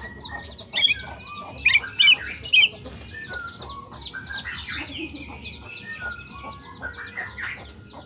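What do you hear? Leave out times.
White-rumped shama singing.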